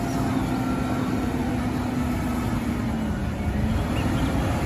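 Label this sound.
truck engine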